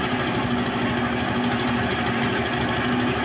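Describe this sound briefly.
Concrete mixer's engine running steadily with a fast, even beat.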